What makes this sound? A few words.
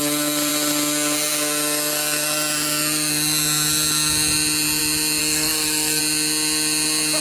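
model engine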